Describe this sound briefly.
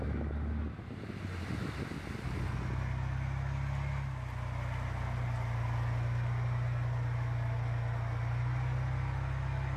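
Amphibious Combat Vehicle's diesel engine running with a steady deep hum.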